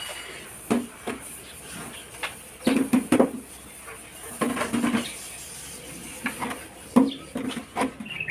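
Wooden chair being moved and set in place: clusters of hollow wooden knocks and scrapes, busiest about three and five seconds in and again near the end.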